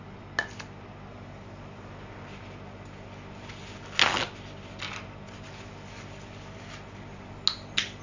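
Small handling sounds of craft supplies on a work table: a light click about half a second in, a short louder rustle-like knock around the middle, and two quick clicks near the end, over a faint steady hum.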